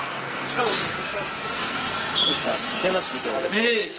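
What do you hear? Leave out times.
Overlapping voices of several people talking at once over a steady noisy background.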